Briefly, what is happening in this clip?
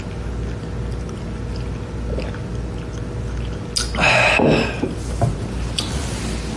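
Drinking an iced drink through a straw.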